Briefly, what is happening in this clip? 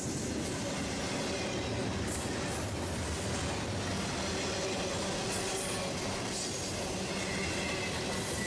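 Double-stack intermodal container train rolling past: steady rumble and clatter of freight car wheels on the rails.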